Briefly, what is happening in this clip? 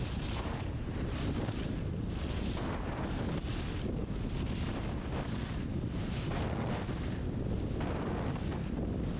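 Wind buffeting a GoPro action camera's microphone during a fast run down a groomed ski slope. Over it.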